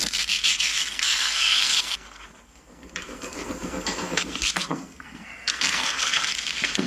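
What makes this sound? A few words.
paper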